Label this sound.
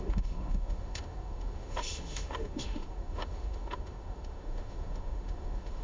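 car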